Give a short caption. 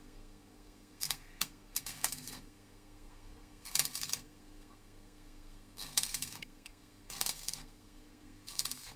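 Stick (arc) welding electrode tapped and scratched on a steel plate to strike the arc: a series of short, irregular crackles as the arc catches briefly and goes out, over a steady electrical hum.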